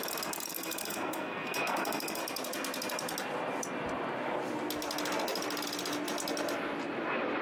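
Sailboat winch being cranked by hand under load, its pawls clicking rapidly and without a break, as a crew member is hoisted up the mast in a bosun's chair.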